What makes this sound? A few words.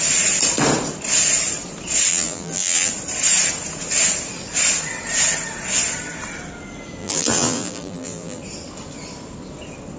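bow and arrow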